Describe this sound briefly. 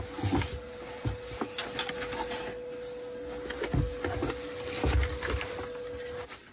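Knocks and thuds of a garden shredder's electric motor and plastic housing being handled and set down on a workbench.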